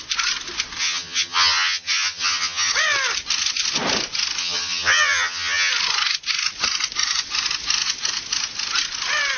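Fieldfares give harsh, rapid chattering alarm calls as a colony mobs a predator, with a raven among them letting out a few loud, arching calls.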